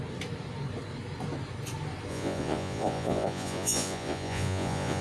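A few light clicks and clinks of small hard parts being handled, clustered about three seconds in, over a steady low hum.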